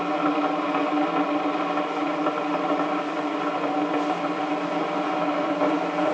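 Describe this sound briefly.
Philips Senseo coffee maker humming steadily while it heats its water before brewing, with no coffee yet running into the glass.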